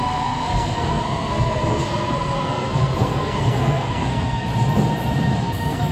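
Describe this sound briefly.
Beijing Subway BDK03 train pulling away, its IGBT VVVF traction inverter whining over the rumble of wheels on rail as it accelerates.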